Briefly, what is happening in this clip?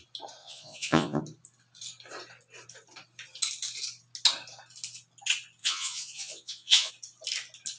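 Balut eggshell being cracked and peeled by hand: many small crackles and scratchy clicks, with wet eating sounds, over a faint low steady hum.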